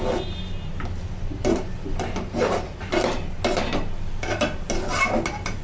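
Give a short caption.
A flat metal spatula scraping and stirring thick flour dough in a metal pot, in many irregular strokes of metal on metal, while flour is worked into boiling water to make cooked chakli dough. A steady low hum runs underneath.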